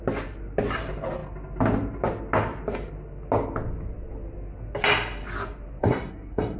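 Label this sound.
spoon in pot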